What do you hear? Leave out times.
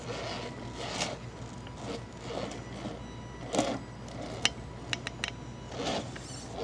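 Scale RC rock crawler working its way over boulders: irregular short scraping bursts and sharp clicks as its tyres and chassis grind and knock against the rock.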